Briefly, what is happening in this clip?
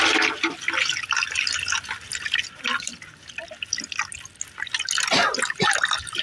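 Hands washing and rubbing cut raw fish pieces in water in a steel bowl.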